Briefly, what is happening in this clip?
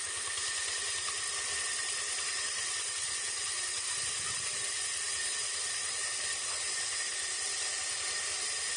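Large vertical band sawmill running, its blade cutting through a log slab fed along the table by hand: a steady, unbroken high-pitched hiss and whine.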